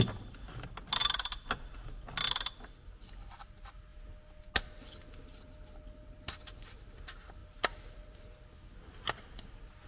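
Ratchet wrench clicking in three short bursts as its socket unscrews the oil filter housing cap, followed by a few scattered light clicks and knocks of parts being handled.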